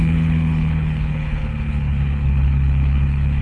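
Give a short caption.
Honda VTR1000 SP1's V-twin engine heard onboard at track speed.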